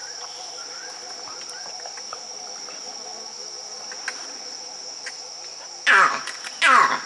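Steady high-pitched insect drone, with two loud calls near the end that each sweep quickly down in pitch.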